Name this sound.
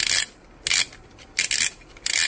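watch movement model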